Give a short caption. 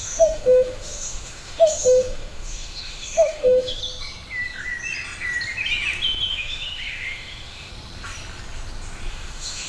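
Several songbirds singing overlapping high, quick phrases, with a low two-note call.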